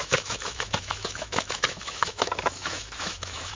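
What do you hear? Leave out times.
Hands kneading and squeezing wet mud mixed with straw.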